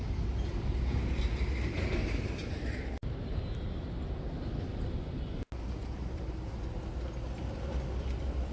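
Steady low rumble of road traffic, with two brief dropouts about three and five and a half seconds in.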